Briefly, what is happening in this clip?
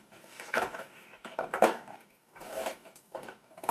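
Cardboard toy packaging and a paper checklist being handled.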